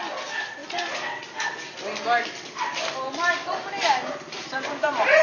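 A dog barking repeatedly in short barks, with voices in the background.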